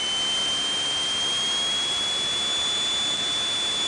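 Cessna 172's engine and propeller heard from inside the cabin during the pre-takeoff run-up: a loud, steady rushing noise with a thin whine that creeps slightly higher in pitch.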